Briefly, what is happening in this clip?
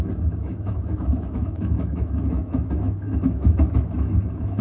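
Front-loading washing machine in its wash phase, the drum turning a load of laundry through foamy water, with sloshing over a steady low hum.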